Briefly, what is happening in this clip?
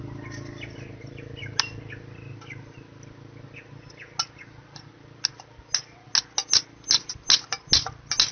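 Small catch dropped by hand into an empty metal bucket, each piece landing with a sharp clink on the bucket's bottom. The clinks come one by one, in short groups.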